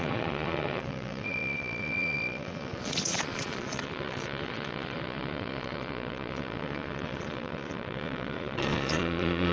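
Motorcycle in city traffic: wind and engine noise while moving, then quieter as it stops and idles. Near the end the engine gets louder as it pulls away. A brief high-pitched tone sounds about two seconds in.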